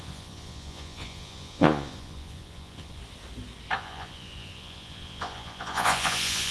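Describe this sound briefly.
Hand tools and metal parts being handled on a workbench while a handle is threaded in and tightened with a wrench: scattered clicks and clinks.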